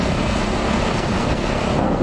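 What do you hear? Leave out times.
Wind rumbling steadily on the microphone of a GoPro Hero 11 Mini mounted on a 125cc motorcycle under way, with the small engine running underneath.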